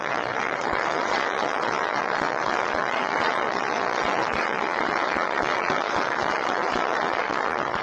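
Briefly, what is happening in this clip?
Congregation applauding.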